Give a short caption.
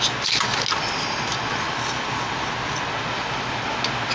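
Small sharp clicks and taps of fingers handling and pushing small wire connectors into their sockets on a monitor's circuit board.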